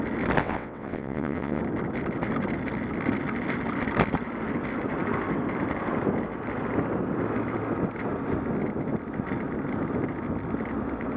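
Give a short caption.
Street traffic noise while the bicycle stands at a junction.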